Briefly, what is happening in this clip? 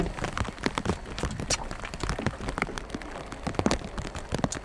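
Dense, irregular patter of light rain on the boat and the water.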